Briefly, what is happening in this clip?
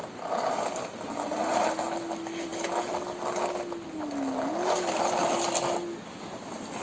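Plastic toy police jeep pushed back and forth by hand on a hard floor.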